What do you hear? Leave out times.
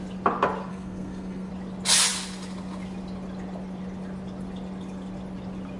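Lelit Bianca dual-boiler espresso machine running, its pump humming steadily while liquid drips.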